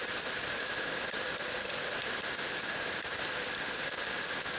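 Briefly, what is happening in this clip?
Underwater ambience.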